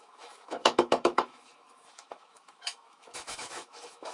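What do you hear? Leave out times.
Sofa cushions being handled and patted into shape: scattered soft knocks and rustles.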